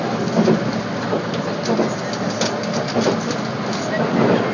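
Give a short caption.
Inside a moving 485 series electric train: steady rolling and running noise of the car, with repeated clacks as the wheels pass over rail joints.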